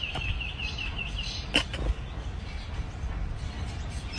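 A bird chirping in a fast, even run of short high notes, about six a second, that stops about one and a half seconds in. A single sharp knock follows just after, over a low outdoor rumble.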